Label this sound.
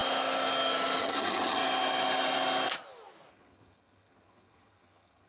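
heat gun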